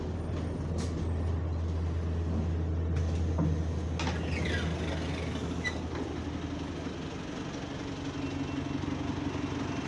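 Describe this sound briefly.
Single-deck bus engine running at a steady low hum.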